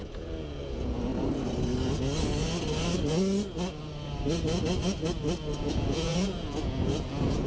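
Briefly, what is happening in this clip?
Yamaha YZ125 two-stroke single-cylinder dirt bike engine heard from on board while it is ridden, repeatedly revving up and dropping back as the rider works the throttle and shifts.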